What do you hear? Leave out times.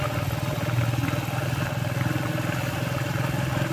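Steady engine and road noise of a moving vehicle heard from on board, a low hum that holds throughout.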